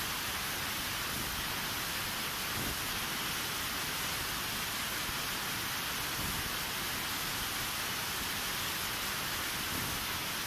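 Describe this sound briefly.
Fiber laser tube cutting machine at work on a round metal tube: a steady, even hiss that does not change in level.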